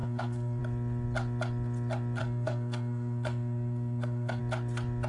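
Steady electrical hum with scattered short clicks and taps, a few a second at irregular spacing.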